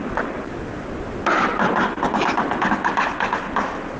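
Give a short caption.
Chalk tapping and scraping on a blackboard as lines are drawn.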